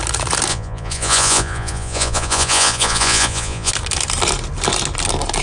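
Small plastic bag being crinkled and pulled open by hand, rustling and crackling in irregular bursts, loudest about one and a half seconds in and again near the three-second mark.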